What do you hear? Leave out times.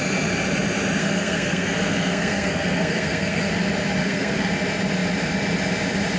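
DS3 electric multiple unit standing at a platform, its onboard equipment running with a steady loud hum and a thin high whine.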